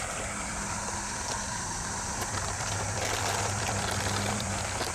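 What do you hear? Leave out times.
Dry herabuna bait powder (Marukyu Asadana Ippon) being scooped from its paper bag with a measuring cup and poured into a plastic bowl.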